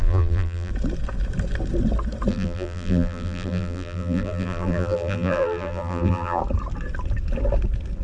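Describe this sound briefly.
Underwater water noise heard through a diving camera.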